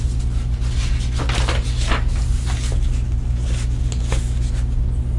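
Paper pages of a picture book being handled and turned: soft rustles and a few faint taps, over a steady low hum.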